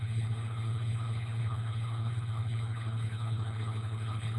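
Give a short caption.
Quadcopter's electric motors and propellers buzzing in flight, heard from a GoPro mounted on the craft. It is a loud steady drone with a strong low hum and many steady higher tones, holding almost the same pitch throughout.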